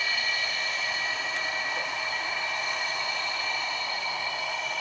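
Aircraft turbine engines running at idle on the ground: a steady high whine of several pitches over a rushing hiss.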